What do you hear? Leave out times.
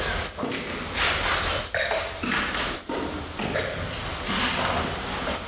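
Wine glasses clinking and being set down on tables: several short glassy rings with a few dull knocks, over the murmur of a roomful of tasters.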